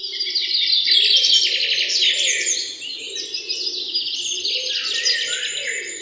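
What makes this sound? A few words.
birds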